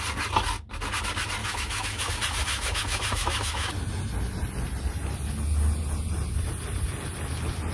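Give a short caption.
Hand sanding of rusty sheet metal.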